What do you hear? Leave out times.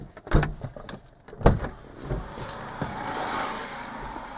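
Several sharp knocks and clicks inside a stopped car's cabin.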